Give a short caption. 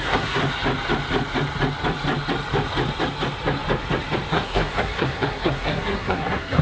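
SECR O1 class 0-6-0 steam locomotive working a passenger train, its exhaust chuffing in a steady rhythm with steam hissing.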